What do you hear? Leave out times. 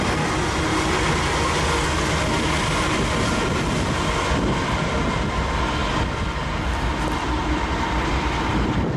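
Double-stack intermodal freight train rolling past, its steel wheels clicking over the rail joints.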